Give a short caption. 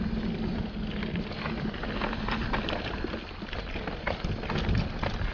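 Mountain bike riding fast down a dirt singletrack: a steady rushing noise of tyres on dirt, broken by frequent knocks and rattles as the bike goes over roots and rocks.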